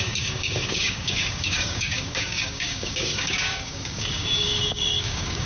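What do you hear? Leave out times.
Metal spatula scraping and clinking against a large iron wok as chicken and shredded cabbage are stir-fried, with a light sizzle, over a steady low rumble.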